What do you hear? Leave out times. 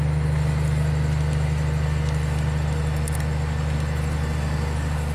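A steady low mechanical hum at an even level.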